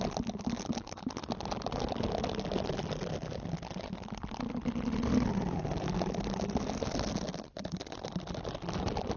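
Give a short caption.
Silicone exfoliating scrubber rubbed against the ASMR microphones in slow, repeated strokes, a dense continuous rubbing noise that swells and eases with each stroke.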